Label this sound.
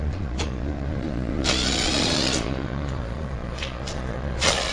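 cordless drill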